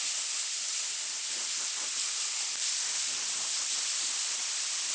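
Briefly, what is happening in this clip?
Compressed-air gravity-feed spray gun hissing steadily as it sprays surfacer primer onto body panels. The hiss is broken by several brief gaps.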